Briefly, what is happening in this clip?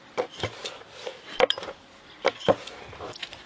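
Wooden rolling pin working folded nimki dough on a wooden board.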